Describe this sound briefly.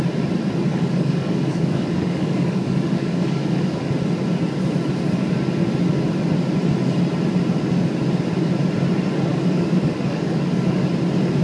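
Steady cabin noise of a Boeing 777-200ER climbing after takeoff.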